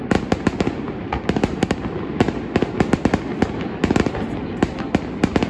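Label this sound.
fireworks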